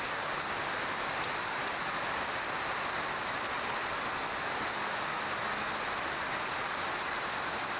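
Heavy rain falling on dense tropical trees and foliage, a steady hiss that does not let up.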